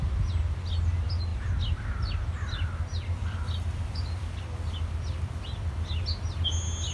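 Small birds chirping, with many short, high, falling chirps throughout and a rapid trill near the end, over a steady low rumble of outdoor background noise.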